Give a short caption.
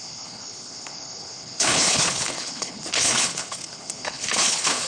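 Irregular rustling, crackling and tearing of leaves and plant stalks being handled or pushed through, in uneven clusters. Under it, insects shrill steadily on two high notes.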